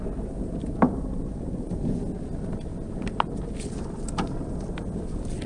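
A metal carving instrument scraping and cutting into a bar of soap, heard as a few light clicks, the loudest about half a second in, over a steady low background rumble.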